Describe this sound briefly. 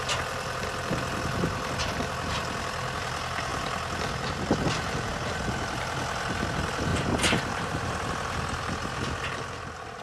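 John Deere loader tractor's diesel engine running steadily as it moves a wheeled chicken coop across snow, with a few sharp knocks along the way.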